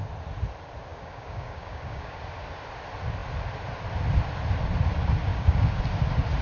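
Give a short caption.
Wind buffeting the microphone.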